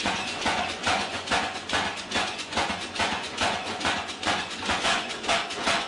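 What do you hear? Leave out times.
Homemade power hammer striking a hot steel bar, drawing it out.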